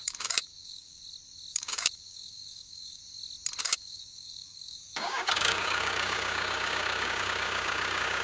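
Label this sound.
motor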